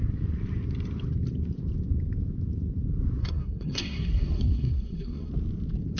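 Wind buffeting the microphone in a steady low rumble, with a few sharp clicks and taps, the loudest about four seconds in.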